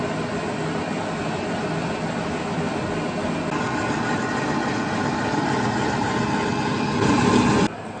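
Electric stand mixer running at speed, its whisk beating cream and sugar in a steel bowl; the motor is steady and stops suddenly about seven and a half seconds in.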